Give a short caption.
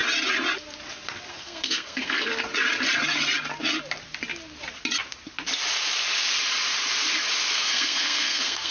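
Chopped garlic sizzling in hot oil in a steel wok, stirred with a metal ladle that scrapes and clicks against the pan.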